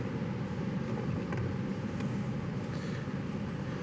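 Steady low hum of a fan running in the car's cabin with the ignition switched on, with a few faint clicks in the middle.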